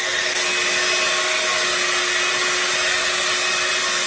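Handheld hair dryer running, coming up to speed at the start and then blowing steadily, with a steady whine over the rush of air.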